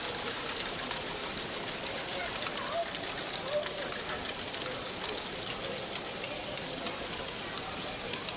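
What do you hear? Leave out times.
Continuous rattling clatter of many small plastic balls running through LEGO Great Ball Contraption modules, with small clicks from their geared mechanisms. Voices of a crowd chatter underneath.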